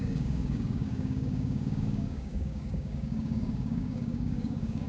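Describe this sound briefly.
Street ambience in a narrow lane dominated by a steady low engine rumble from a nearby motor vehicle running, with indistinct voices in the background.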